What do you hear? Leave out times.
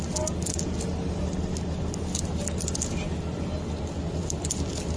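Rustling and crackling of a wet fishing net and water weeds being picked through by hand: many small sharp ticks over a steady low hum.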